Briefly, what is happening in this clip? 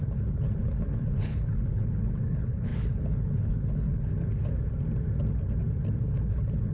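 Wind buffeting a riding cyclist's camera microphone, mixed with tyre noise on the tarmac: a loud, steady low rumble.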